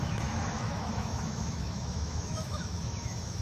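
A steady high-pitched insect chorus, typical of crickets on a summer evening, over a low rumble. There is a single sharp click less than half a second in.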